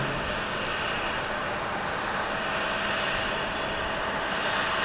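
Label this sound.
jet airliner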